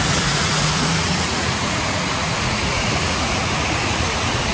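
Steady rushing of floodwater flowing fast across a flooded freeway, with a single short thump at the very end.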